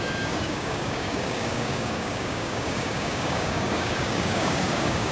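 Ocean surf breaking and rushing steadily, a continuous wash of whitewater that grows a little louder about four seconds in.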